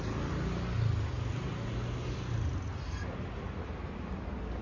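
Street traffic ambience: a car engine's low hum during the first few seconds, over steady outdoor traffic noise.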